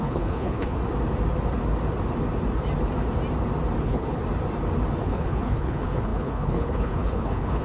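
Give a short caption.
Steady cabin noise of an Airbus A321 descending to land, heard from a window seat beside the wing: a low, even rush of engine and airflow with a faint steady hum.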